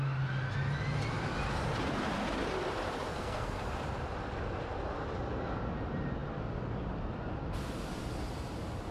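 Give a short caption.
Launched steel roller coaster (Top Thrill Dragster) train running along the track.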